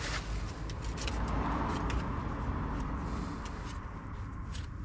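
Rubbing and handling noise from wiping around a tractor's oil filter seat with paper towel, with a few small clicks, over a low steady rumble.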